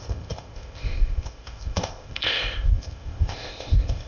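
Typing on a computer keyboard: irregular key clicks, with a brief hiss about halfway through and a louder low thump near the end.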